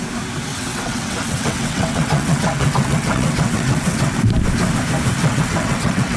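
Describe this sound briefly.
Steam locomotive passing with a passenger train.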